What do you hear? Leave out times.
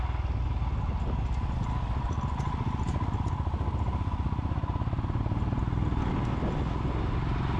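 Single-cylinder adventure motorcycle on the move, its engine running steadily under a constant rush of wind and road noise.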